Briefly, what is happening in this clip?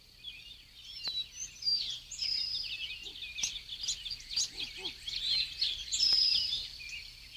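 A chorus of birds chirping and twittering, fading in from silence, with a thin steady high note running beneath the calls.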